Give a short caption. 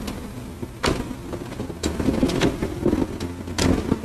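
Light, scattered clicks and knocks of a Dell Inspiron 3493 laptop battery pack being handled and seated into the open laptop chassis.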